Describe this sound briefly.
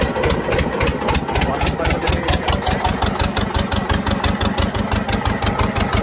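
A fishing boat's engine running steadily, with a rapid, even beat.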